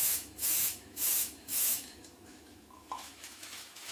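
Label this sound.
spray can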